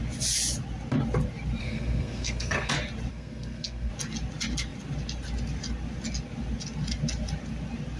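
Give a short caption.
Handling noises: scattered soft clicks and taps of a plastic shaker bottle and a silicone mould on a desk.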